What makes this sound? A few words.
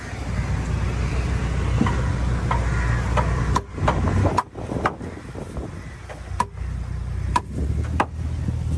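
rumble and knocks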